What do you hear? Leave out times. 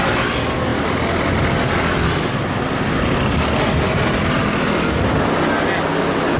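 Steady road traffic noise with indistinct voices mixed in.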